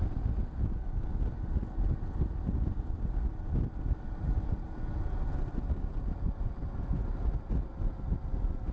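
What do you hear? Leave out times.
Motorcycle riding on a busy highway: engine running steadily under heavy wind rumble on the microphone.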